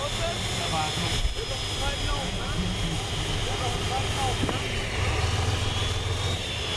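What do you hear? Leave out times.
Diesel engine of a pulling tractor, with a high turbocharger whine.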